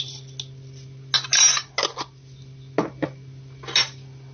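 A few light metallic clinks and a short rattle as a small metal spice tin is handled and set down after peppercorns are tipped into a marble mortar. The rattle about one and a half seconds in is the loudest, and a steady low hum runs underneath.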